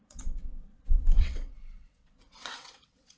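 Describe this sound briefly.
A few short handling clicks and rustles, like keyboard and mouse use at a desk.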